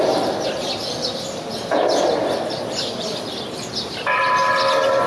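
Two sudden crashing strikes about two seconds apart, each ringing down, typical of a gong or cymbals in temple-festival percussion. Near the end a held, horn-like tone with several pitches starts up. High bird-like chirps sound above it all.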